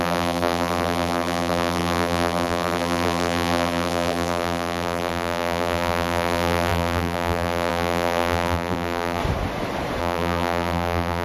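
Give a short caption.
Whitewater creek rapids rushing steadily, with wind buffeting the microphone.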